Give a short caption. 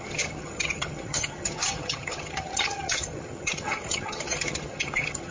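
Metal utensil clinking and scraping against a large metal wok as shell-on shrimp, mussels and corn are tossed: a string of sharp, irregular clicks.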